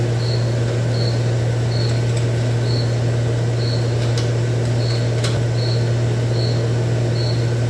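A cricket chirping, a short high chirp a little more often than once a second, over a steady low hum. There are two faint clicks about halfway through.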